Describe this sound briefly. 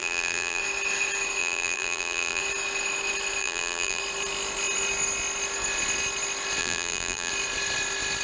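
Bridgeport milling machine spindle running a slitting saw that is being fed slowly by hand into an aluminum part, cutting a slot. It is a steady whine made of one mid-pitched tone and several high tones.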